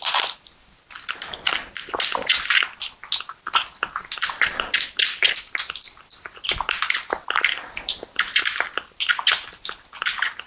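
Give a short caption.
A kitten suckling at a small nursing bottle's teat: faint, rapid wet smacking and clicking of tongue and mouth, in runs broken by short pauses.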